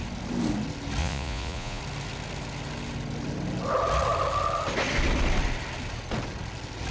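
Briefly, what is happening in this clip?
Recorded car sounds played over loudspeakers: car engines idling at a standstill after a screeching stop.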